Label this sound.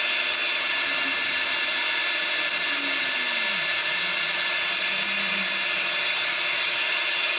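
TIG welder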